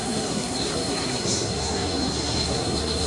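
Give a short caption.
Tropical forest ambience: a steady, high-pitched insect trill.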